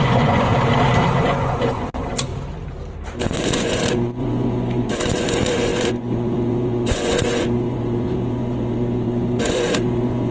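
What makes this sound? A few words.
lathe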